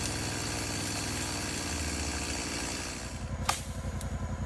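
Side-by-side UTV engine running steadily at low revs, with a sharp click about three and a half seconds in.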